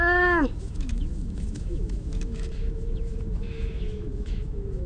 Unnamed Road, Louth, UK - grey seals soundscape ...
grey seal soundscape ... parabolic ... grey seal pup call ... have repeated the track to get over the one minute length ...